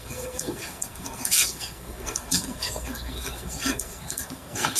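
Pen writing on paper: faint scratching strokes, with louder ones about one and a half seconds in and near the end, and a sharp tick about two and a half seconds in.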